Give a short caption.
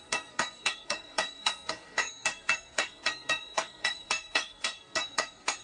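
Blacksmiths hand-forging red-hot iron on an anvil.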